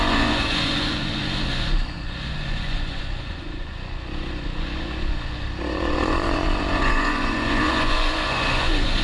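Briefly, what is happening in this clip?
Motocross bike engine heard from on board the bike. It revs up and drops back over and over as the rider accelerates and shifts through the gears on the rough track.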